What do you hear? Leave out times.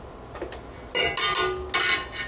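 A stand mixer's wire whisk attachment clinking and rattling against the stainless steel mixing bowl as it is worked off the mixer.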